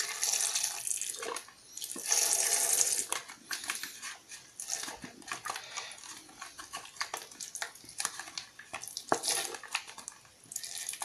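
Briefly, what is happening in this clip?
Milk pouring from a small carton into a plastic blender jug, coming out in uneven spurts and splashes with scattered clicks: the carton's hole is small, so the milk is slow to come out.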